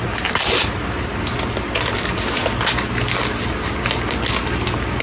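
A strip of adhesive tape being handled and pressed onto a cordless vacuum's plastic body to hold two screws: a short crackle of tape about half a second in, then light rustling and small taps, with a few clicks near the end.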